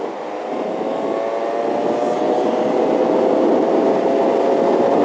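Motor scooter engine running under acceleration, its pitch rising slowly and its sound growing louder, over a steady rush of wind noise.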